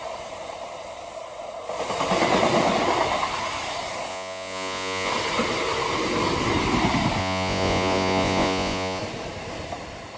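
Freight train's box wagons rolling past, their steel wheels clattering on the rails. The noise swells about two seconds in, stays loud, then fades near the end as the wagons draw away.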